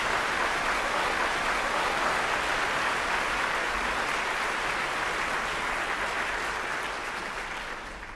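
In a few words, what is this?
applause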